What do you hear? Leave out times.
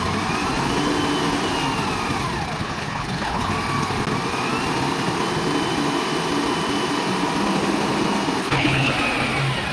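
Diesel engine of a 1.2 m³ self-loading concrete mixer truck running and revving up and down as the machine works, with a whine that rises and falls with the revs and holds level for long stretches.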